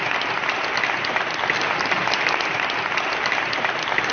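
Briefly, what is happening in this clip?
A church congregation applauding the newly married couple: steady, dense clapping of many hands.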